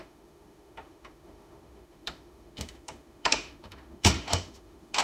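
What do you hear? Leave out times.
LEGO Technic plastic parts clicking and clattering as they are handled and snapped together by hand: irregular sharp clicks.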